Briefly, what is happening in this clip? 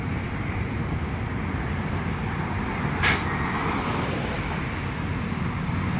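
Nova Bus LFS city bus pulling up to the curb and running at the stop, over steady road traffic noise.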